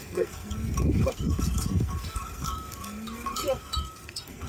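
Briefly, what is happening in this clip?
A flock of sheep jostling in a pen.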